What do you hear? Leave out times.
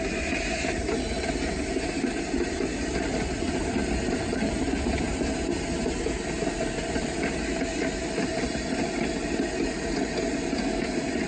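Small steam locomotive under way, heard from its cab: a steady rumble of the train rolling, with irregular clicks and knocks from the wheels and running gear and a hiss of steam.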